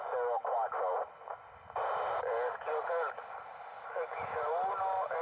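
A voice received over an FM satellite downlink through a mobile radio's speaker, thin and narrow-band over steady hiss, with a short stretch of bare hiss between phrases.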